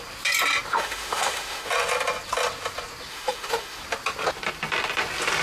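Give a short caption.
Irregular clinks, taps and scrapes of hand tools working hard building materials such as tiles and fittings.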